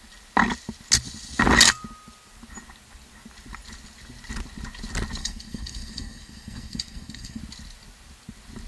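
Mountain bike rattling down a steep, rocky trail: three loud knocks and scrapes in quick succession about a second in, then steadier clatter and crunching of tyres and frame over loose stones.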